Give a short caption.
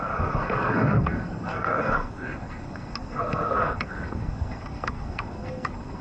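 Hand adjustment of a Porter-Cable 557 plate joiner's fence with the motor off.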